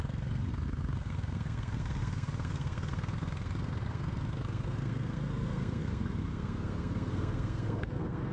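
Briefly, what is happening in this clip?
A motorcycle being ridden, heard from the rider's mic: steady engine drone mixed with wind noise, with no change in pace.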